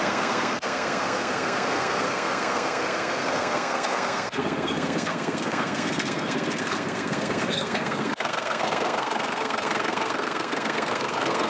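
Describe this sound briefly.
Heavy machinery running.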